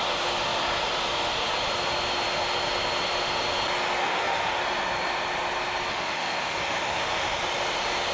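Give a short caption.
Router spindle of a CNC wood lathe running steadily at speed with a high whine while an end mill cuts a slot into a turned wooden cylinder.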